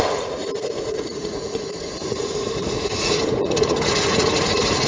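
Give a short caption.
Hot, freshly cast copper ingot quenched in a bucket of water, held in tongs.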